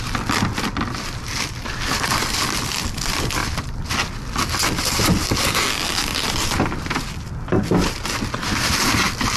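Clear plastic wrap crinkling and tearing as it is pulled and stripped away by hand, with a sharper snap about eight seconds in.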